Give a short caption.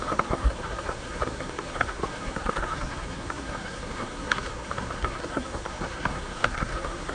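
Mountain bike tyres crackling over loose gravel, a dense run of irregular small clicks and rattles over a low rumble.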